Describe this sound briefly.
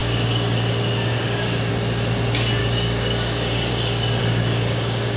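Steady mechanical room hum, like ventilation or a fan running.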